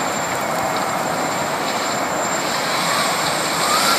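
RC model airplane's motor running at a distance as the plane taxis, its pitch rising and falling briefly near the end.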